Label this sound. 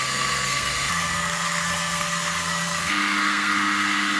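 disc sander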